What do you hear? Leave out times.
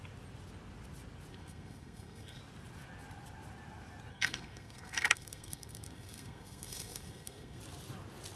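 Steel chain clinking and rattling as it is handled.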